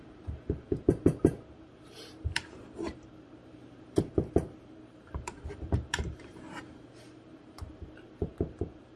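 A spatula knocking and scraping against the sides of a stainless steel stock pot while thick hot process soap paste is scooped out, in uneven clusters of short knocks.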